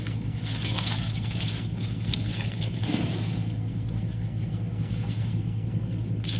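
A steady low motor hum runs throughout. Over it come intermittent rustling and scraping as a wire-mesh fish trap is pushed in among water-hyacinth leaves at the water's edge, with a short burst of handling noise near the end.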